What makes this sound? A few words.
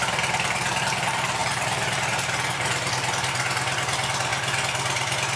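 motorcycle engine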